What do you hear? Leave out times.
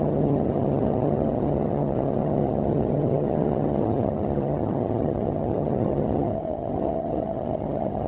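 Wind rushing over the microphone of an action camera carried through the air on a tandem paraglider, a loud, steady rumble without breaks.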